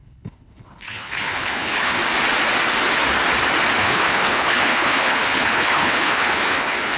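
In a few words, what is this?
applause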